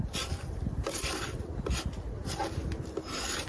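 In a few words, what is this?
drawknife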